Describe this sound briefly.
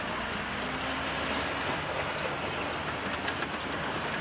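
Heavy diesel earthmoving machinery at work, a motor grader and a large off-road dump truck: engines running with continuous rattling and clanking.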